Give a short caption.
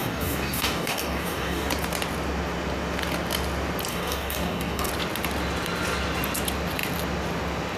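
A person chewing a small piece of red fruit: a scattered run of sharp crunching clicks.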